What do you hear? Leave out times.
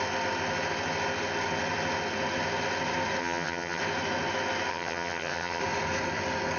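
Macpower Turn O' Mill 200 CNC turn-mill machine milling a metal workpiece held in the lathe chuck with an end mill in a Heimatec driven tool holder. It makes a steady machining drone with several even tones running through it and does not let up.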